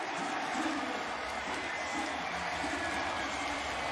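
Stadium crowd cheering and applauding after a touchdown: a steady wash of crowd noise with faint scattered voices in it.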